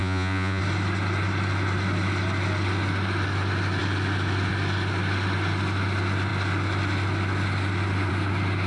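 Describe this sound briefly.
Truck-mounted borewell drilling rig running steadily while drilling: a loud, constant low engine drone with a hiss over it, unchanging throughout.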